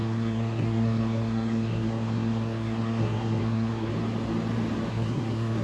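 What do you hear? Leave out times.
Steady hum and even rushing noise of a subway station platform: a low mechanical hum that holds steady under a constant hiss, with no train moving.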